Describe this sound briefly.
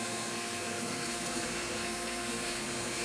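CNC milling machine cutting a contour toolpath: a steady whine of several tones over an even hiss, with a low rumble that shifts as the cutter passes back and forth.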